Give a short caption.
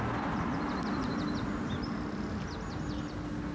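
A passing vehicle.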